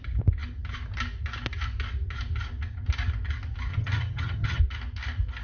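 Quick small clicks and scrapes, about five a second, of a threaded C-mount adapter being screwed by hand into a stereo microscope's trinocular port, over a low hum.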